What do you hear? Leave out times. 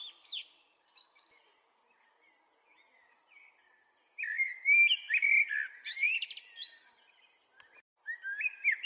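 Male common blackbird singing.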